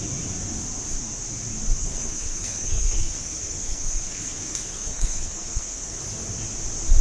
Soundscapes > Nature
Forest Ambience, Monk’s Trail, Chiang Mai, Thailand (March 7, 2019)
This is a field recording captured along the Monk’s Trail in Chiang Mai, Thailand, on March 7, 2019. The soundscape includes natural forest ambience with birdsong, insects and rustling leaves.
ambience, birds, Chiang, field, insects, jungle, Mai, monk, nature, recording, Thailand, tropical